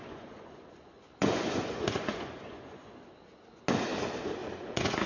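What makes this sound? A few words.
fireworks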